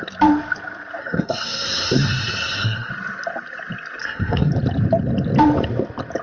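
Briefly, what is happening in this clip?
Underwater sound picked up through a camera's waterproof housing.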